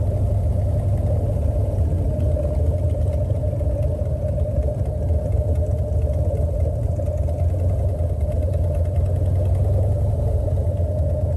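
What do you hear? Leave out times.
A vehicle engine running steadily at low speed while the vehicle moves slowly across a parking lot.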